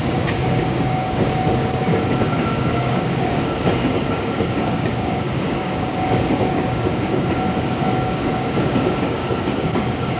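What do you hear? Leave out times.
Taiwan Railways electric multiple-unit trains, among them an EMU800, running past over a level crossing: a continuous rumble of wheels on rail with clickety-clack over the joints. Steady ringing tones from the crossing's warning signal sound throughout.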